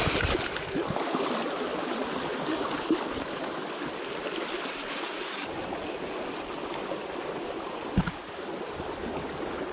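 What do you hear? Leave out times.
Shallow creek water rushing steadily over stones close by, with a few short knocks now and then.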